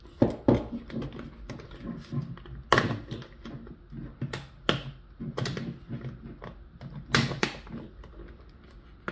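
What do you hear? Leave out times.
Plastic toy track pieces clicking and clattering as they are handled and snapped together, a string of sharp irregular clicks and rattles.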